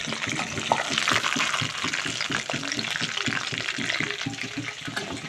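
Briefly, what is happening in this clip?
Chicken meatballs (rista) deep-frying in hot oil, a steady sizzle. A few sharp clicks stand out.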